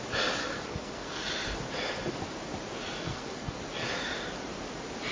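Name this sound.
breathing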